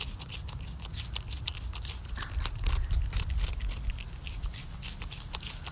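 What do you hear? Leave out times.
North American porcupine gnawing hard, crunchy food held in its front paws: a quick, uneven run of crisp crunches and bites over a low rumble.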